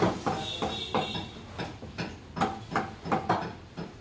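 Meat cleaver chopping chicken into curry pieces on a thick wooden log block: a quick, uneven run of chops, about three a second.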